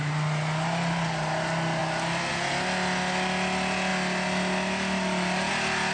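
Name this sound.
off-road vehicle engine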